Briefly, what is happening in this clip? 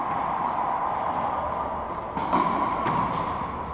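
Racquetball rally: the hollow rubber ball is struck by racquets and smacks off the walls and floor of the enclosed court, a string of sharp hits at uneven gaps, each ringing briefly in the court's echo.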